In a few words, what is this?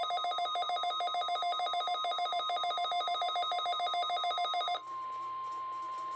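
weather radio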